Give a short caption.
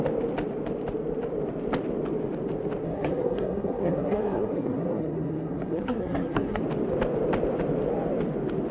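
Snowstorm wind blowing in gusts, with a wavering, rising-and-falling howl.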